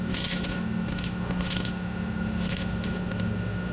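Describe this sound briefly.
Metal climbing gear on a climber's harness clinking and jingling in short irregular clicks as he moves across a rock roof, over a steady low hum.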